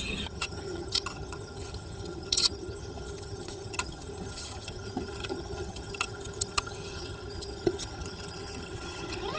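Light clinks and knocks of a ceramic mug and kitchenware being picked up and set down, the loudest about a quarter of the way in, over a steady hum.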